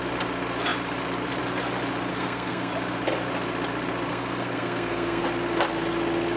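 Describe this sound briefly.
Komatsu PC40-7 mini excavator's diesel engine running steadily under load.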